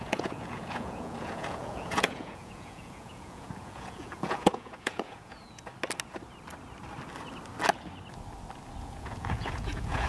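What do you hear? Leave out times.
Softball smacking into leather fielding gloves during a throwing and fielding drill: sharp, irregularly spaced pops over a steady background hiss.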